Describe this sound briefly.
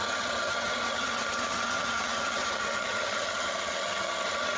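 Small handheld hair dryer blowing steadily with a whirring hum, drying wet watercolour paint on paper.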